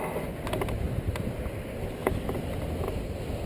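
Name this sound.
car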